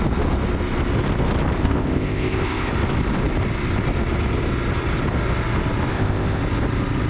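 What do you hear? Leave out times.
Kawasaki KLR 650 single-cylinder engine running steadily as the motorcycle is ridden, with wind rushing over the helmet- or bike-mounted action-camera microphone.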